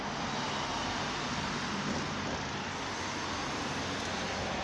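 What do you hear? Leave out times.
Steady street traffic noise.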